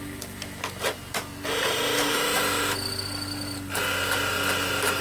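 Sony Betamovie camcorder's tape mechanism at work: a few sharp clicks, then two spells of whirring motor noise a couple of seconds long with a short break between them, and more clicks near the end. Under it runs a steady low hum.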